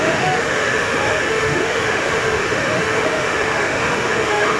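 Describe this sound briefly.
Handheld hair dryer running steadily, blowing air at a constant speed.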